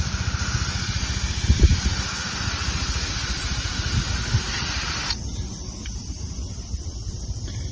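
A garden hose spray nozzle hissing as it sprays water against a car's side window. The spray cuts off abruptly about five seconds in.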